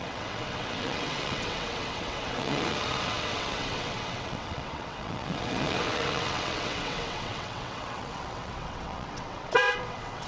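2006 Range Rover's V8 engine running, revved gently twice and settling back. Near the end, a short, loud blast of the car horn.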